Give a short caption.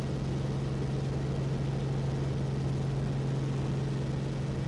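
Helicopter in flight: a loud, steady engine and rotor drone with a constant low hum.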